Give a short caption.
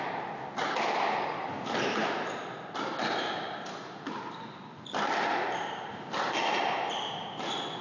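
Squash rally.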